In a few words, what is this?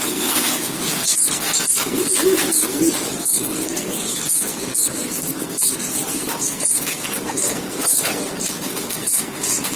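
scraping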